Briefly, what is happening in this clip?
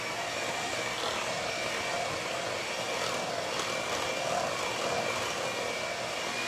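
Electric hand mixer running steadily, its beaters churning a thick cream cheese mixture in a stainless steel bowl.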